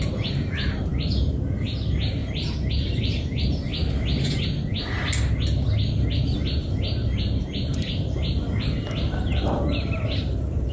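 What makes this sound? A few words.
chirping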